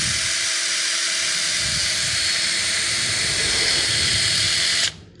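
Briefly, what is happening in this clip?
A 14.4-volt cordless power tool's electric motor running free with no load and a steady whine while it is test-run.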